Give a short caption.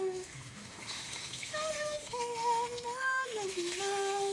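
A man humming a tune without words in long, wavering held notes, over a steady hiss of battered mushroom pieces frying in oil.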